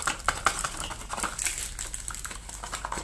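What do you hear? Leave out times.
Crinkling and irregular light clicking of card booster-pack wrappers and their cardboard box being handled as the packs are slid out.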